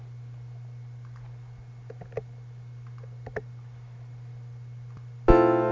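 A few faint, short computer clicks, about two pairs a second or so apart in the middle, over a steady low hum. Near the end a voice comes in suddenly with a held vowel.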